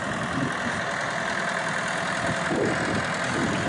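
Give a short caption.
Massey Ferguson 5455 tractor's diesel engine running steadily as it pulls a two-furrow reversible plough.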